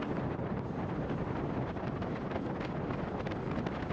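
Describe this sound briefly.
Wind rushing over the microphone of a moving motorcycle, with the bike's engine and road noise running steadily underneath.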